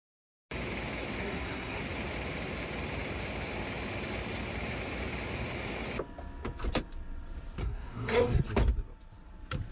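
A steady outdoor hiss for several seconds, then inside the van a cloth wiping condensation off the windscreen glass: squeaks of cloth on glass among light knocks and clicks.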